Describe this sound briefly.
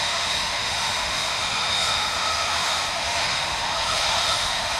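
F-35A Lightning II's Pratt & Whitney F135 turbofan running at ground idle: a steady rush of jet noise with several high whining tones that hold a constant pitch.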